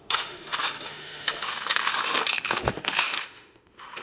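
Plastic Lego bricks clattering and rattling as they are handled and shuffled on a baseplate: a dense run of clicks starting just after the beginning and dying away about three and a half seconds in.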